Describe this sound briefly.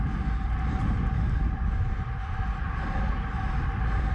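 Road bike on Roval Rapide CLX64 deep carbon wheels rolling at about 32 km/h: steady wind rush and rumble on the handlebar camera's microphone with tyre noise on asphalt, under a thin steady hum.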